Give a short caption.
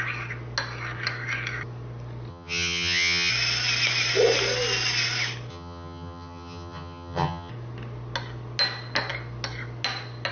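Metal spoon stirring a sauce in a small ceramic bowl, clinking against the bowl in quick irregular taps.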